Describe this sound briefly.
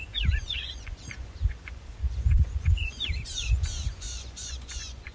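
A chorus of small wild birds chirping and whistling, many short calls overlapping throughout.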